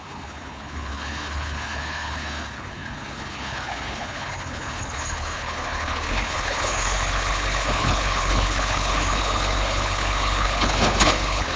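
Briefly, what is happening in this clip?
Side-loading garbage truck with a Bucher body, its diesel engine running as the hydraulic arm lifts a wheelie bin and tips it into the hopper.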